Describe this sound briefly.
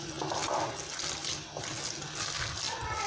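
A hand kneading and squeezing minced meat mixture in a bowl: faint, irregular soft squishing with a few light clicks against the bowl.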